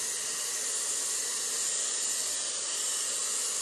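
Jellyfish handheld pet dryer running steadily, blowing air with an even, unbroken rush.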